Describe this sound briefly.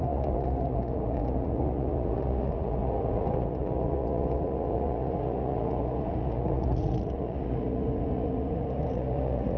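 2018 Aston Martin Vantage's twin-turbo V8 under hard acceleration, heard from inside the cabin.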